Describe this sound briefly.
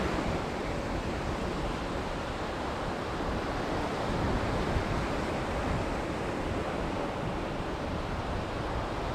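Surf breaking on a sandy beach.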